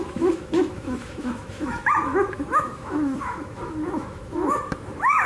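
Week-old F1 Goldendoodle puppies squeaking and whimpering, many short rising-and-falling squeaks from several pups overlapping, loudest near the end.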